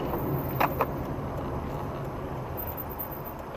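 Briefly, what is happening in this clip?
Engine and road noise of a car heard from inside the cabin, gradually getting quieter as the car slows down.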